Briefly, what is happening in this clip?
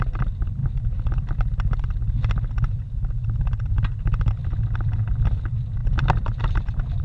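A vehicle driving on a bumpy dirt road, heard from inside the cab: a steady low rumble of engine and tyres, with frequent short rattles and knocks as it rolls over the rough surface.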